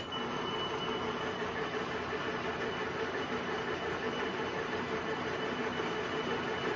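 Metal lathe running with its power feed engaged, gears and lead screw giving a steady mechanical whir with a faint high whine, as the newly fitted lead screw and nut are tested. One sharp click near the start.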